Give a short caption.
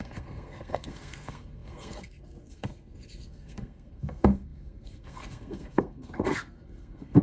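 Unboxing handling noise: the hair dryer and a plastic nozzle attachment lifted out of a cardboard box, with scattered knocks and taps of plastic against card and the wooden table, and soft rubbing of card in between.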